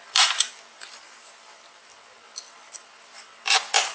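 A few sharp clicks and taps of a small screwdriver handled against a laptop's bottom case as screws are fastened: one sharp click about half a second in, faint ticks in the middle, and a quick cluster of clicks near the end.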